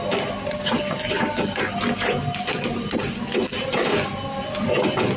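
A wooden spatula stirs and scrapes a thick, sticky flour dough in a nonstick frying pan, with irregular soft scrapes and slaps. The dough is cooking down until it stops sticking to the pan.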